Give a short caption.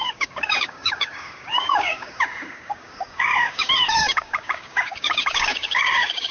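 Common moorhen calling: many short, sharp notes, some rising and falling, delivered in quick bunches with brief pauses between them.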